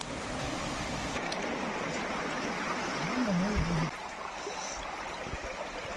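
Shallow stream water running over rocks: a steady rushing of water.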